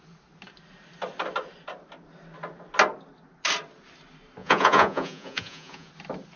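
Handling noises from work on the truck: a few light knocks, two sharp clicks about two thirds of a second apart, then a longer rustling scrape, with the engine off.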